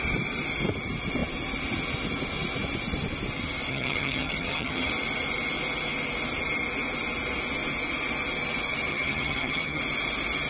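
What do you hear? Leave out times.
Oil pyrolysis plant machinery running.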